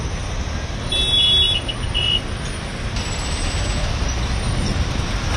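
Heavy road traffic of trucks, buses and cars in a jam: a steady engine rumble, with a couple of short high-pitched squeals between about one and two and a half seconds in.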